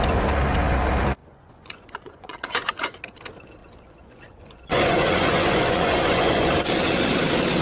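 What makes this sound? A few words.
sawmill engine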